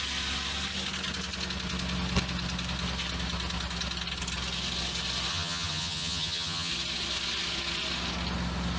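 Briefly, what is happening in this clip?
Old Case tractor engine running steadily, driving a large circular sawmill blade cutting a walnut limb; the saw's high hiss of cutting comes and goes in stretches over the engine.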